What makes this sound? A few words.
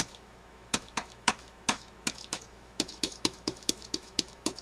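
tapping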